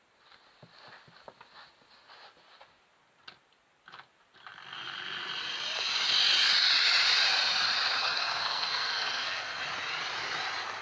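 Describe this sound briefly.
Hornby model steam locomotive running on the track, its small electric motor whirring and its wheels running on the rails.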